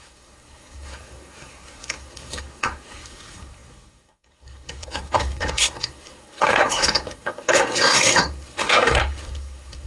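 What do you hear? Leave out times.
Socket ratchet clicking in bursts as a nut is wound down on a steel spacer plate, drawing a new wheel stud into a Classic Mini's drive flange, mixed with metal clinks of the plate and flange being handled.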